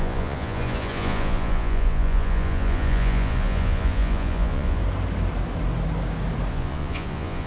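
City street traffic: a steady low rumble of vehicle engines and tyres, swelling as a vehicle passes about a second in.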